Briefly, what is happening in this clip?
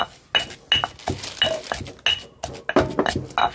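Stone pestle knocking steadily in a granite mortar, each stroke ringing briefly, as shrimp-paste chili dip is pounded. Later a metal spoon scrapes and clinks against the stone, in quicker, denser strokes.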